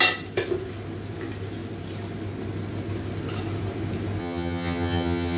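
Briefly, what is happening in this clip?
Luqaimat dough balls sizzling in hot frying oil, with a metal skimmer knocking and clinking against the pan and the glass syrup bowl a few times.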